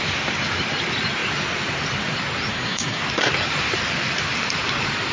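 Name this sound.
pruning shears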